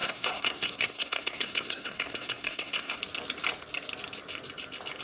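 Small single-cylinder oscillating steam engine on a spirit-fired copper boiler running freely, its exhaust beating rapidly and evenly. It is still priming a little, carrying some water through with the steam.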